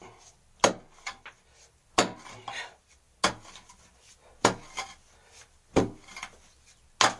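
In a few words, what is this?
pickaxe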